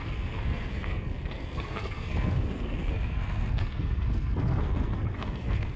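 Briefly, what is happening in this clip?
Mountain bike running fast down a dirt trail, heard through a body-worn action camera: steady wind buffeting on the microphone over tyre noise on dirt and gravel, with frequent rattling clicks and knocks from the bike.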